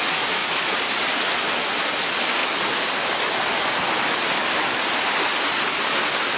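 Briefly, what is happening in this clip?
A small mountain waterfall pouring over rocks close to the microphone: a steady, loud rush of falling water with a bright hiss and no change in level.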